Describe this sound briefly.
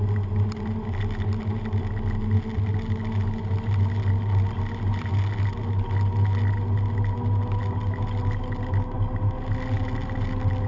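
Steady road noise from riding a bicycle along a wet road in traffic: tyre hiss and spray over a low drone, with a hum that rises slowly in pitch.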